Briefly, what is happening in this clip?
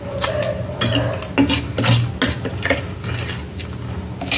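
A metal fork and knife clicking and scraping against a metal serving tray while cutting up breaded chicken, in irregular sharp clinks and short scrapes.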